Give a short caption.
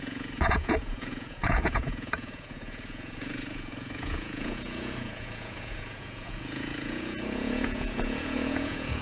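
KTM 450 single-cylinder four-stroke dirt bike engine running on the move, its pitch rising and falling with the throttle.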